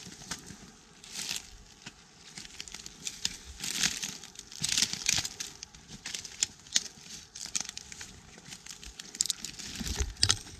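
Dry woodland debris (leaf litter, twigs and brush) being disturbed: irregular rustling and crackling with small snaps, in denser spells about four seconds in and near the end, where a few dull thumps also sound.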